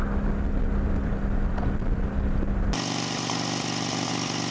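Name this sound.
motorcycle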